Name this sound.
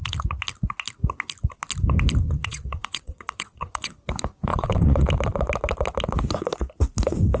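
hands on microphone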